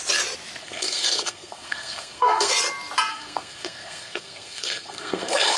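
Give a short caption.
Metal spoons scraping and clinking: a spoon scooping the seeds out of halved pointed gourds, and a spatula stirring mashed potato filling in an aluminium pan. Scattered scrapes and clicks.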